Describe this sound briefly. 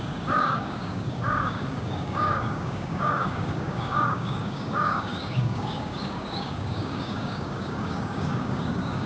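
A crow cawing in two runs of calls.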